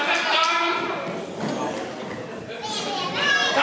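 People talking in a large hall.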